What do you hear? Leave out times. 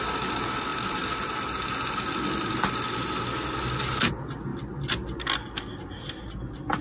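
Yamaha KX-200 cassette deck's tape transport mechanism running: a faint steady whine and low hum with occasional light clicks.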